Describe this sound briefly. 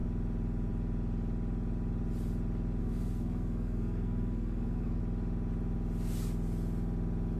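Chevrolet Cruze 1.7 four-cylinder turbodiesel held at a steady 2,500 rpm, a constant even drone, warming toward operating temperature to clear a freshly chemically cleaned diesel particulate filter.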